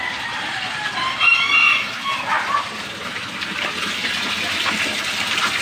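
A chicken calling once, a short pitched call about one and a half seconds in, over background noise; a steady hiss comes up in the second half.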